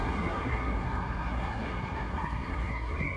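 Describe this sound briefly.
Sirens of approaching emergency vehicles wailing in slow rising and falling sweeps, growing louder as they draw nearer.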